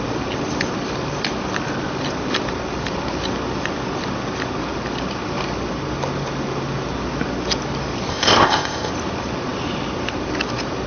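Light metallic ticks and clicks of a precision screwdriver working tiny screws on an iPhone 6 Plus's internal brackets, with a louder metallic clatter about eight seconds in.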